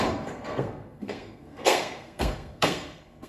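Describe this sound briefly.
Dishes and plastic cups clattering as a dishwasher is unloaded, with the dishwasher rack and cupboard doors knocking.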